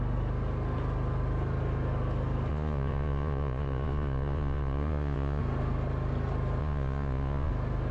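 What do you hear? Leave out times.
Quad bike engine running steadily at low revs under load as it climbs a steep, loose scree track, with a thin steady whine above the engine note.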